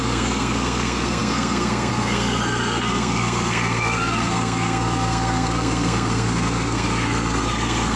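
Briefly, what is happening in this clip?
Tata Hitachi excavator's diesel engine running steadily.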